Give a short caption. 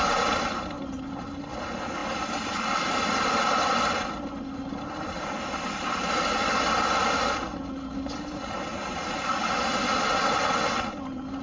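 Eureka PowerSpeed upright vacuum cleaner running.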